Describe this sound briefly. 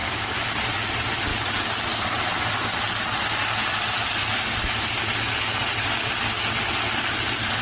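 Marinated beef slices sizzling loudly in a hot frying pan as they are laid in by hand.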